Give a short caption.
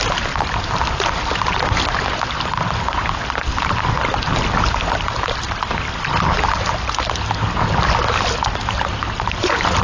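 Water splashing and trickling from a stand-up paddleboard paddle working through lake water.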